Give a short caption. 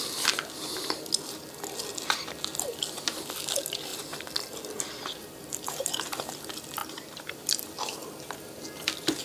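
Close-up eating sounds: chewing and crunching spoonfuls of a still-frozen caramel apple cheesecake cup, with icy bits crackling between the teeth.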